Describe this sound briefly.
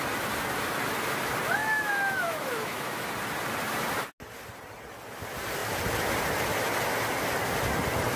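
Heavy rain pouring down in a steady hiss.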